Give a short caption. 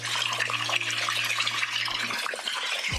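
Water running steadily from a tap into a bathtub as it fills.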